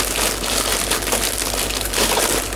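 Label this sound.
plastic wrap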